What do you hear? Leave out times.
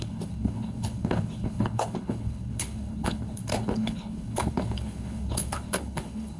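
Watered-down, sticky slime being kneaded and squeezed by hand on a tabletop, giving irregular wet squelches and small sticky pops and clicks, over a steady low hum.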